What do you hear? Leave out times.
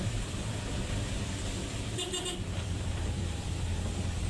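Vehicle engine and road noise drone steadily from inside the cabin.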